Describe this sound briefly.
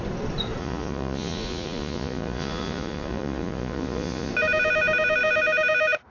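A steady background hum with a few faint clicks.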